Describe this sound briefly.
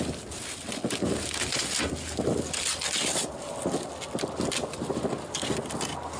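Brittle, crumpled covering on a wrecked truck front being torn and peeled off by hand, a run of irregular crackling and crunching. A low steady hum runs underneath.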